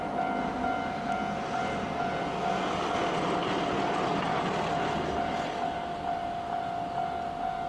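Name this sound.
level crossing bell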